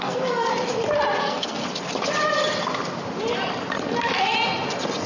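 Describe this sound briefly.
Tennis doubles rally.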